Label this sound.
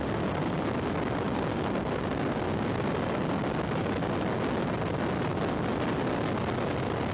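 helicopter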